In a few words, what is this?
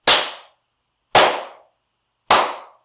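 hand clap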